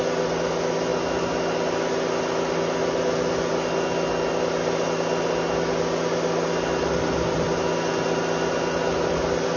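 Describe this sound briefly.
Pressure washer running steadily: a constant motor-and-pump hum under the hiss of the water jet spraying a pickup truck's body.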